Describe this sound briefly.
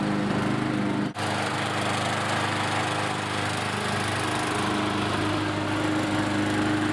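Petrol walk-behind rotary lawn mower running steadily as it is pushed through grass, with two very brief breaks in the sound.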